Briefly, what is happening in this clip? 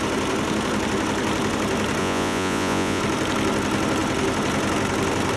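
Tajima multi-head embroidery machine stitching logos onto caps: a steady, rapid mechanical clatter of the needles.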